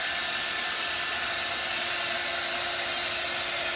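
Handheld craft heat gun blowing steadily: a constant hiss of air with a faint steady hum, drying chalk paint on a wooden tray.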